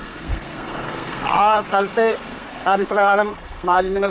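A man's voice speaking a few short phrases, over a steady rushing background noise during about the first second and a half.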